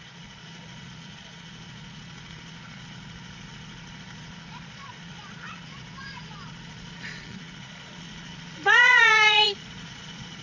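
Zero-turn riding mower engine running steadily at low speed. About nine seconds in, a child's voice calls out loudly for under a second.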